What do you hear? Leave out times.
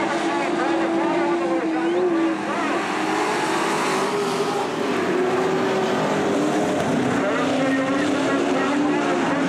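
A pack of IMCA dirt-track race trucks running hard around a dirt oval, several engines at once, their pitches rising and falling as they accelerate and ease off through the turns.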